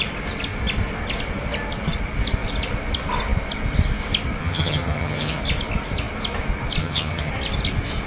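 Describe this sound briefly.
Budgies chirping: a busy, irregular run of short chirps and clicks, with a faint steady high tone beneath.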